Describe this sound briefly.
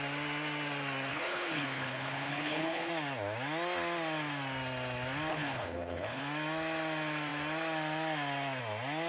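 Husqvarna 365 X-Torq two-stroke chainsaw at high throttle cutting into a block of wood, its pitch sagging and recovering again and again as the chain bites and the engine takes the load.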